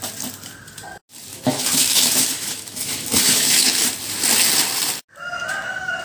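Clear plastic wrapping crinkling and rustling as it is cut open with a box cutter and pulled off a cardboard box. Near the end a quieter drawn-out pitched call follows.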